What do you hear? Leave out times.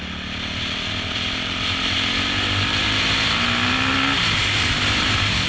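2008 Yamaha YZ450F's single-cylinder four-stroke engine heard from onboard.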